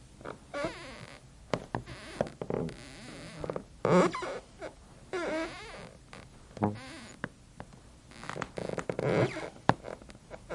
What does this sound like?
CREAKING FLOOR LOCATION 2
(RECORDER: ZoomH4nPro 2018)
(MICROPHONES: ZoomH4nPro 2018 on-board microphones)
Isolated footsteps on a very creaky wood floor in my home. Please notice the other 3 versions recorded at other locations in the same room.
I would love to know if and where you use these! Always fun to know!